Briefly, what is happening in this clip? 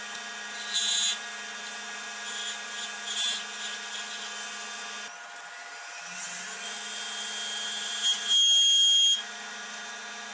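Grizzly wood lathe running with a steady whine while a turning tool cuts a spinning pen blank on a mandrel. Several short, louder bursts of cutting come through.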